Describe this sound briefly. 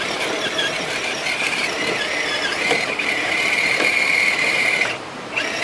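Axial Trail Honcho RC crawler's electric motor and gear drive whining as the truck crawls over rocks.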